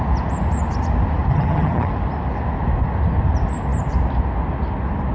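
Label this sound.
birds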